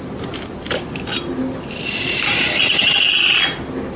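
Dehydrated peas poured from a jar into an enamel stock pot: a dry pattering rattle of small hard pieces that builds for about a second and a half, starting about two seconds in. There is a sharp click at the start.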